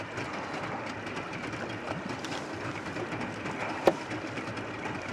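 Small fishing boat underway across choppy lake water: steady motor and wind noise with the hull's rapid slapping on the waves, and one sharp knock about four seconds in.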